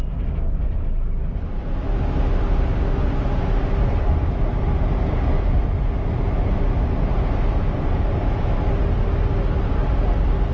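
Cabin noise of a TNSTC Ultra Deluxe diesel bus running at about 85 km/h: a steady engine drone with a whine, under road and wind noise. It grows louder about one and a half seconds in.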